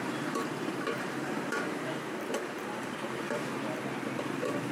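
A screwdriver clicking and ticking against the screws and plastic base cover of an electric rice cooker as the cover screws are taken out: about seven sharp clicks at irregular spacing, the loudest about two seconds in and two close together near the end, over a low steady background hum.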